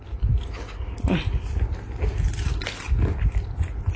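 Small long-haired dog giving one short whine that falls in pitch about a second in, among scattered soft clicks and low thumps.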